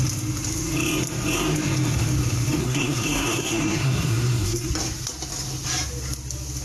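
Papad frying in hot oil in a steel wok, sizzling while a spoon stirs and clinks against the pan. A loud, steady motor hum runs underneath.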